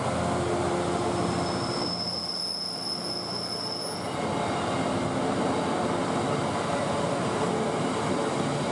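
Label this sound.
freight train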